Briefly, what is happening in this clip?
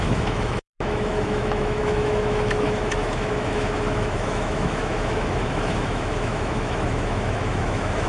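Wind rushing on the microphone over harbour water washing against the breakwater, with a faint steady engine hum from the container ship and her tug underneath.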